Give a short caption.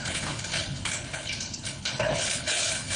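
Kitchen clatter: scattered light clinks and taps of a metal saucepan and utensils.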